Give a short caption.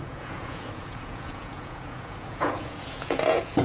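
A flatbread flipped over with a silicone spatula slaps down into a nonstick frying pan.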